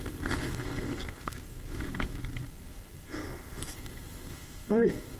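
Scattered clicks and rustling as someone moves over loose slate scree, with stones shifting and knocking underfoot. A man calls out once near the end.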